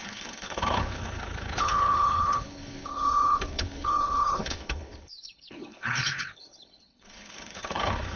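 Tractor engine running while three reversing-alarm beeps sound in a row as the tractor backs up; the engine sound breaks off briefly about four and a half seconds in and then resumes.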